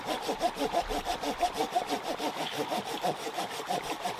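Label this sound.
hand saw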